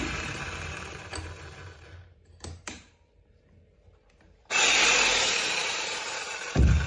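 Electric demolition hammer with a 17 mm chisel bit running free and coasting down, a couple of clicks, then switched on again and coasting down once more. A heavy knock near the end as the chisel meets the board.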